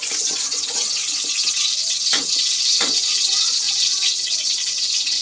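Cooking oil sizzling in a wok on a gas stove, a steady high hiss, with two sharp clicks about half a second apart near the middle.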